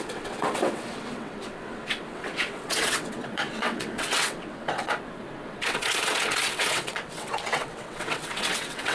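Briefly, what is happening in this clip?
Kitchen prep handling sounds: a plastic zip-top bag rustling and crinkling as sandwich biscuits inside it are crushed into crumbs, among clicks and knocks of bowls and utensils set down on the counter. Stretches of rustling crunching come and go between the taps.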